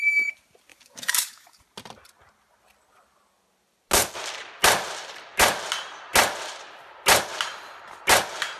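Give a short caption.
Semi-automatic AR-15-style rifle firing, each shot sharp with a long echoing tail.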